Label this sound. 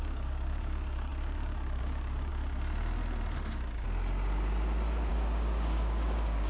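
telehandler engine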